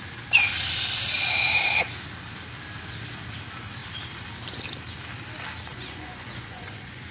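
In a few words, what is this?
lory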